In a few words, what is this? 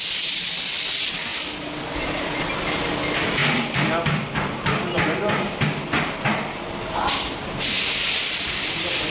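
hiss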